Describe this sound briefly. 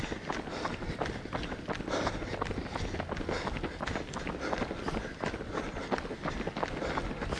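Running footsteps on a gravel path: the steady, even stride of a runner's feet striking the ground, with other runners' footfalls close by.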